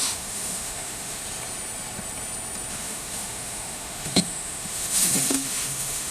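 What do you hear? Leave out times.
Steady background hiss with a faint high whine.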